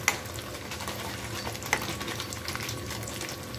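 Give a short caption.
Cashews frying in hot oil in a kadai: a steady sizzle, with a few clinks and scrapes of a slotted spoon stirring them against the pan.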